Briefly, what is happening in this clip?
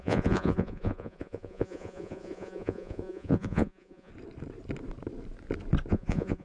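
Irregular clicks, knocks and scraping over a low rumble from an ice-fishing tip-up's metal spool and wooden shaft turning as a fish takes line.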